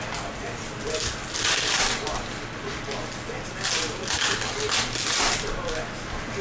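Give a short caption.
Stiff chrome-finish trading cards being flipped off a stack one by one: short crisp swishes and clicks as card edges slide and snap against each other, coming at irregular intervals.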